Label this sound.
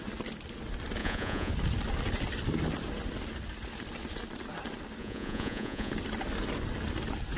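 mountain bike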